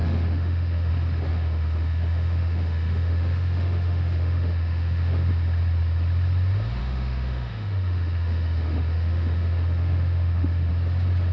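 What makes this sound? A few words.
car engine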